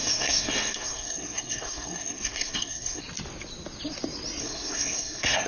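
Steady high-pitched insect drone, holding one pitch, with a few faint clicks.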